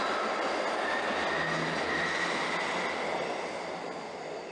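ScotRail diesel multiple unit running out along curved track, its wheels squealing in several steady high tones over the rumble of wheels on rail. The sound fades steadily as the train draws away.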